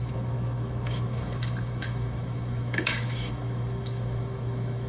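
A few faint clicks and taps of small plastic Lego BB-8 figure pieces being handled and set down on a tabletop, the sharpest about three seconds in, over a steady low hum.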